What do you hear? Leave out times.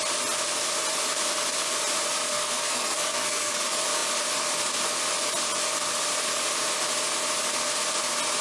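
AeroTrek A240 light sport aircraft's engine and propeller at takeoff and climb power, heard inside the cockpit.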